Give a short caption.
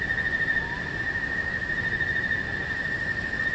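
A steady, high-pitched insect trill in chorus, unbroken throughout.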